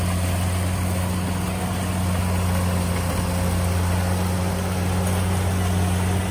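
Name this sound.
combine harvester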